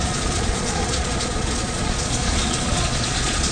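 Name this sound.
frying dumplings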